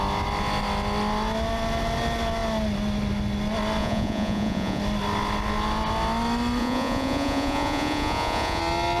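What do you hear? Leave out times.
Superbike engine heard from an onboard camera: it holds steady revs through a corner.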